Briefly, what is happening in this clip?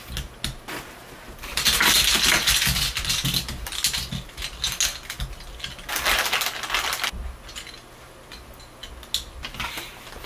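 Beyblade X spinning tops handled and set down on a desk mat: clicks and clatter of their metal and plastic parts, in several bursts of rattling, rustling noise.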